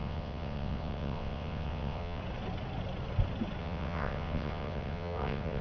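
A faint, steady low rumble with a sharp knock past the middle and a softer one about a second later, and a faint distant voice in the second half.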